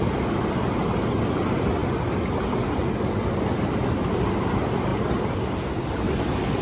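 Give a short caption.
Steady rushing of fast river rapids and whitewater, a continuous low, even roar with no breaks.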